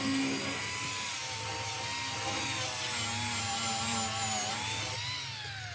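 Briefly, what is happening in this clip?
Electric power tool working wood, its motor tone wavering as it takes load.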